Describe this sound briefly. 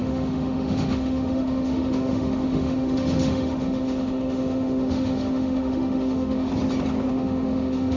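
Irisbus Citelis 18 articulated bus's Iveco Cursor 8 natural-gas (CNG) engine running with the bus standing still.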